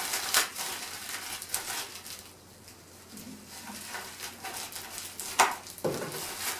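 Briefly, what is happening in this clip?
Plastic wrapping crinkling and rustling as it is cut open with scissors and handled, with a few sharp crackles.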